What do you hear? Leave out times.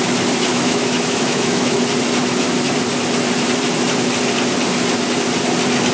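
Coffee processing machine running steadily: an even mechanical noise with a constant motor hum underneath.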